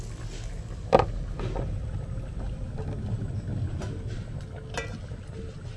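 Potato chops in gram-flour batter deep-frying in a wok of oil, a steady sizzle over a low rumble. A sharp clink about half a second in, with lighter clicks near the end.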